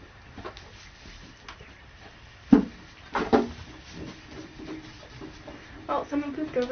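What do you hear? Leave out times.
Nigerian dwarf goats bleating in a pen: a few short bleats.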